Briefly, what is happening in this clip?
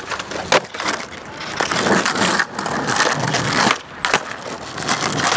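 Skateboard wheels rolling over rough asphalt, broken again and again by sharp wooden clacks of the board popping and landing during tricks.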